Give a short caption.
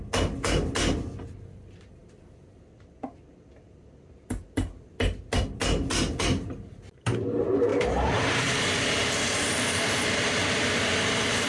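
Cobbler's hammer striking a boot heel in two quick runs of blows.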